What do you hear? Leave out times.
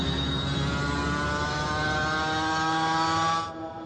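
Running noise of a moving vehicle.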